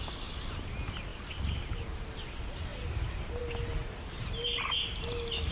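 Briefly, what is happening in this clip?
A mixed morning bird chorus. Many short high chirps, trills and calls overlap throughout, with a few lower slurred whistles now and then.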